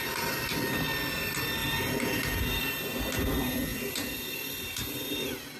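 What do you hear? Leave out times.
VEVOR 24-volt linear gate opener actuator arm running as it pulls a swing driveway gate closed: a steady high motor-and-gear whine with regular faint ticks.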